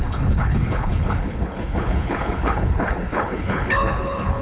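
Norfolk and Western 4-8-0 steam locomotive working past, its exhaust chuffing about three times a second over a heavy rumble. Near the end a steady steam whistle blast begins.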